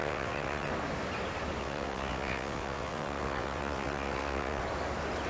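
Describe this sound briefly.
Steady outdoor background noise with a low rumble, and a few faint, short bird calls scattered through it.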